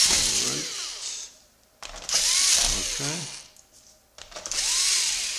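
Small electric screwdriver driving screws in three bursts of about a second and a half each, its whine rising and then falling in pitch within each run.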